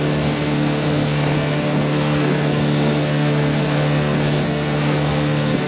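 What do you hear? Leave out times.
Outboard motor running steadily at trolling speed, a constant low engine note with water rushing past the hull.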